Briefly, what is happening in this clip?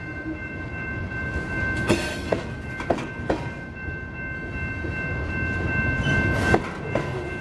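Freight train wheels rolling over old, poorly maintained jointed track close by: a continuous rumble of steel wheels on rail, broken by sharp clanks, often in pairs or quick clusters, as each wheel set passes over the bolted rail joint. The joint is pushed down into the mud under each load. A steady high ringing tone runs beneath the rumble.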